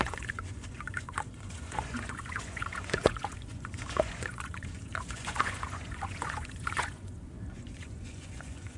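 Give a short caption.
Chunks of wet sand-cement crumbling in the hands over a tub of water: gritty crunching and crackling as the pieces break apart, with sloshing and the pour of sand and water falling back into the tub.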